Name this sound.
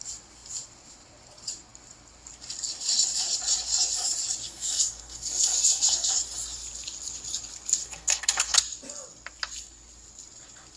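bouquet handling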